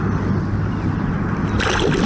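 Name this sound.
fish splash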